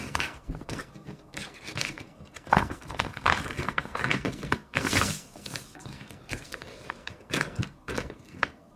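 A folded paper map being unfolded and smoothed flat by hand on a table: irregular paper rustling and crinkling, dying away near the end.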